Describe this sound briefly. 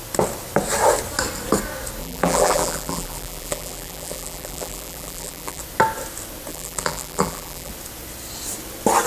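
Wooden spoon stirring melting marshmallows in a metal pot, heard as faint, irregular knocks and short scrapes of the spoon against the pot.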